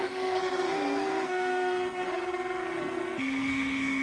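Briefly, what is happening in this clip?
Electric ducted fans of a radio-controlled model hovercraft whining, their pitch repeatedly dipping and rising again as the throttles are worked.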